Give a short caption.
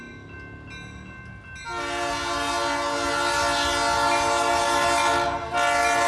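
Grade-crossing bell ringing.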